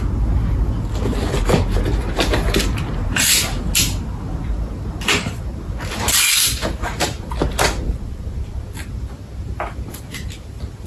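Hand work on a steel door frame: a scattering of brief scrapes and rustles as a thin strip is worked along the frame's glass opening, the longest and loudest a little past halfway, growing sparser near the end.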